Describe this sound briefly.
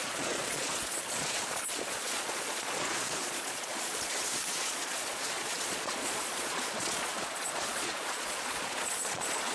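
Steady rushing of running water over rocks, with scattered crunching and rustling close by.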